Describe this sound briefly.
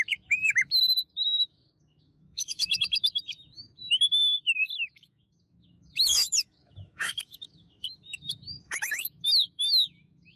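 Oriental magpie-robin (kacer) singing loudly: a run of short, varied phrases of whistles, chirps and harsh notes, one after another with brief pauses, some phrases sliding down in pitch.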